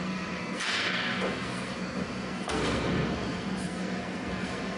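A sharp knock about two and a half seconds in, with a brief ringing tail, over a steady low hum; a softer swishing hit that fades away comes about a second in.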